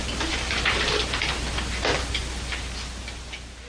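Pages of a paperback catalog being leafed through by hand: a string of soft paper rustles and small clicks, with one sharper paper snap about two seconds in, fading near the end. A steady low hum runs underneath.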